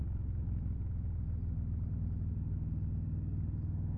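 Kawasaki VN1600 Mean Streak's V-twin engine running at a steady cruising speed under way, a low even drone that holds the same pitch throughout.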